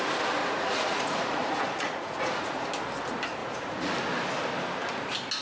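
Steady background rushing noise, with a quick run of sharp metallic clicks and clinks near the end as the new rear brake rotor and its retaining screws are handled at the hub.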